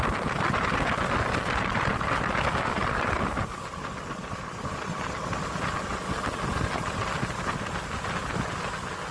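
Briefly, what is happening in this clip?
Wind buffeting the microphone over the running motor of a small boat underway.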